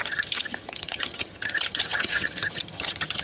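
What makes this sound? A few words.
foil packet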